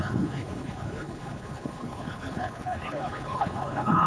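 Young players shouting and calling to each other across a football pitch, with short, high cries scattered and overlapping.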